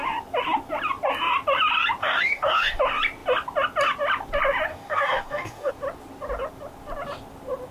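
Guinea pigs squeaking in a fast run of short, repeated calls, several a second, growing fainter in the last couple of seconds.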